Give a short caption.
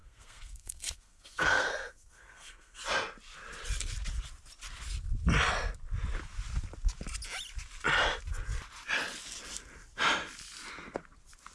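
A rock climber breathing hard after a strenuous effort on the wall.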